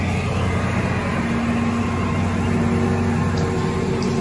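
Heavy construction machinery engine running steadily, a constant low hum that holds the same pace throughout.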